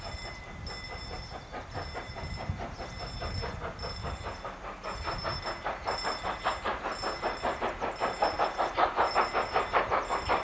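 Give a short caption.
Two-cylinder DR class 52 steam locomotive 52 8200-9 approaching while working hard, hauling a freight train on a load test run. Its exhaust chuffs are rapid and even.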